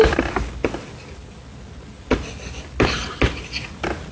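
A high voice trails off at the very start, then a few scattered light clicks and taps, about five in all, spread over the remaining seconds.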